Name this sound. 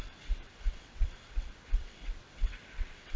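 footsteps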